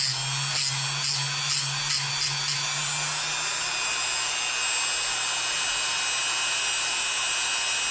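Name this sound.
rotary tool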